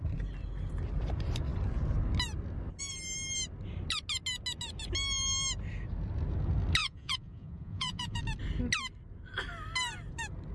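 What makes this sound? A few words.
squeaky toy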